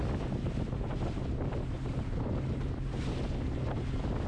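Wind buffeting the microphone over the steady low drone of a boat's engine.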